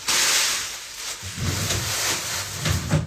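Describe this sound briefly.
Kitchen tap running.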